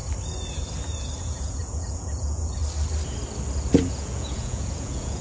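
Open-field ambience: a steady high insect chorus of crickets over a low rumble, with one sharp click about four seconds in.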